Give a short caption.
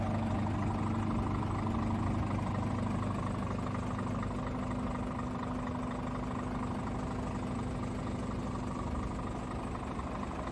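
Scania R410 truck's 13-litre inline-six diesel engine idling steadily, heard from in front of the truck with the front service hatch open.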